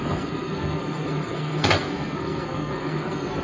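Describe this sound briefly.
Baby chick peeping.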